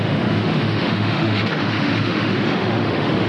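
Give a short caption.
Northrop P-61 Black Widow's Pratt & Whitney R-2800 radial engines running steadily on the ground during warm-up, a constant loud rumble heard through an old, noisy film soundtrack.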